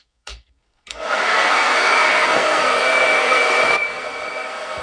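A hand-held hot-air dryer is switched on about a second in and blows steadily with a thin high whine, drying freshly applied liquid chalk marker ink. About four seconds in it gets noticeably quieter but keeps running.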